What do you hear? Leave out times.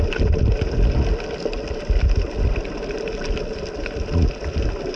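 Water sloshing and gurgling close to the microphone.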